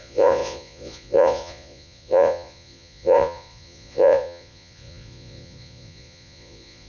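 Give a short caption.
A dog barking.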